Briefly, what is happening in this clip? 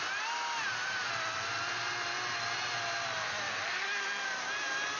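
AEG 58V brushless cordless chainsaw (ACS58B200, 16-inch bar) cutting through logs, its motor pitch wavering up and down as the chain loads and frees in the wood.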